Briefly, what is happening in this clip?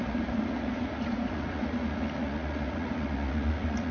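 Steady machine hum with a constant low tone.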